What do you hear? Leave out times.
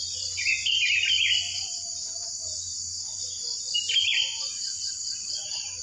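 Wild songbirds singing.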